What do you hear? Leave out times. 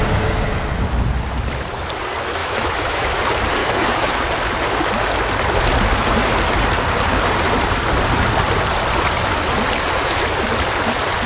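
Shallow creek water rushing over rocks in a riffle, a steady even rush.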